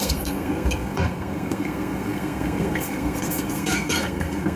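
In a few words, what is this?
serving spoon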